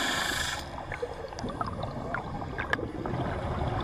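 Underwater sound around a working diver: a loud steady hiss that cuts off just under a second in, then low rumbling with scattered bubbling pops and clicks.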